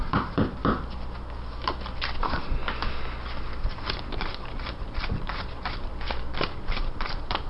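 Sleeved trading cards being handled and shuffled by hand: a run of irregular light clicks and snaps.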